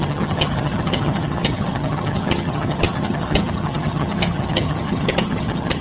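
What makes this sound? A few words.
stationary engine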